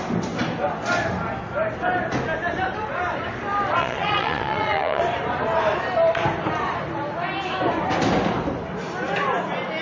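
Indistinct voices at a soccer match, several people talking and calling at once without any clear words, with a few sharp thuds, the loudest about eight seconds in.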